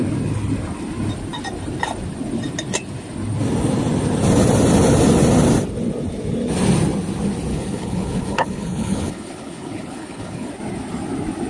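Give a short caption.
Gas-canister camp stove burning under a kettle: a steady hiss and roar from the burner. Its level changes abruptly several times, and a few light clicks come through.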